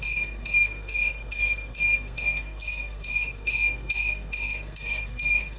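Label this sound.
electronic beeper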